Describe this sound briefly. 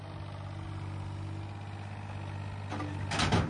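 Yanmar mini excavator's diesel engine running steadily, its note swelling and easing as the hydraulics work. Over it come several cracks and crashes of old timber and debris breaking as the bucket tears at the garage wall.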